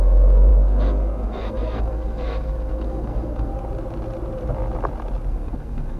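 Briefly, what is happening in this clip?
A car being driven, heard from inside the cabin.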